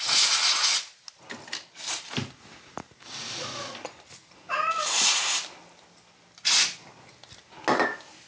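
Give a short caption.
A cat meowing.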